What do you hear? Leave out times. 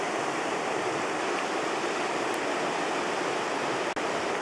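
River rapids rushing steadily.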